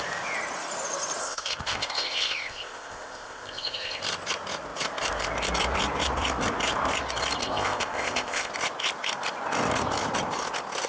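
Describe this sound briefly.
Garden rake dragged through loose, freshly turned soil in quick repeated strokes, a rapid scratchy scraping.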